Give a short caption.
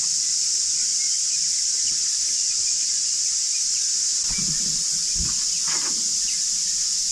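Steady high-pitched insect chorus.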